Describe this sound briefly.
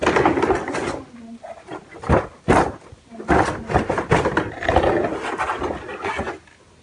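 Cardboard box and plastic packaging being opened and handled.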